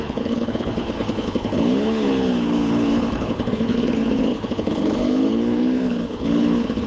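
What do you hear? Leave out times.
KTM 300 two-stroke dirt bike engine revving up and down over and over.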